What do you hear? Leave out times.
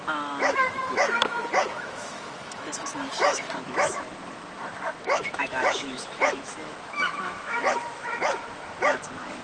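A protection dog barking repeatedly at a decoy in a bite suit while guarding him, sharp barks coming in quick runs with short pauses.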